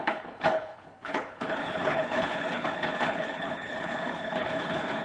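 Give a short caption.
A few knocks and clatters.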